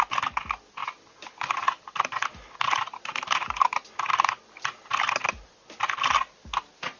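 Typing on a computer keyboard: quick runs of keystrokes with short pauses between them.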